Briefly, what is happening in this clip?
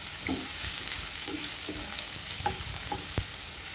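Chopped onion sizzling in hot sunflower oil in a kadai on high flame, with a steady hiss.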